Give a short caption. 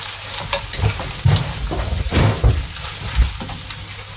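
A wooden spatula and a wire-mesh spider strainer scraping and clicking against a wok while fried chicken pieces are scooped out, over faint sizzling of the hot oil. The scrapes and knocks are irregular.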